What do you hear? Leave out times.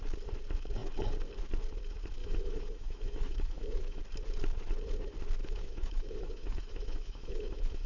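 Mountain bike riding fast down a loose gravel track: tyres crunching over stones and the bike rattling, with wind buffeting the camera's microphone as a steady low rumble.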